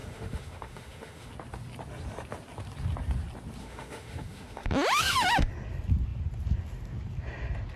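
A large bird gives one loud, harsh cry about four and a half seconds in, lasting under a second, its pitch rising and then falling. Under it, running footsteps thud steadily.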